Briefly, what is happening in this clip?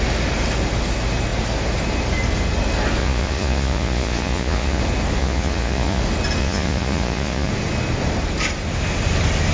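Steady machinery drone of a dry-dock shipyard with a low hum, broken by two sharp metallic knocks.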